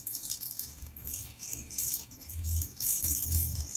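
Water pouring from a jar into an aluminium pressure cooker, splashing onto the dal and sliced radish inside, with an uneven hiss that rises and falls with the pour.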